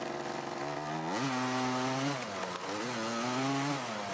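Four-wheeler (ATV) engine revving up twice: each time the pitch climbs quickly, holds for about a second, then drops back to a lower running speed.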